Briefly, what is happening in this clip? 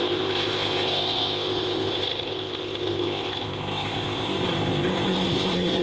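Ford mud truck's V8 engine running hard as the truck churns through deep mud.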